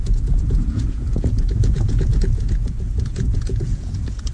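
Scattered light clicks and knocks of a loosened battery terminal clamp being twisted and worked off the post of a Chevy Volt's 12-volt battery, over a steady low rumble.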